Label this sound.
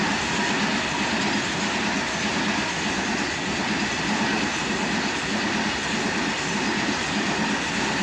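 freight train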